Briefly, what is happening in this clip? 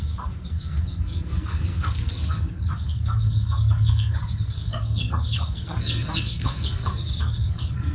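Chickens clucking.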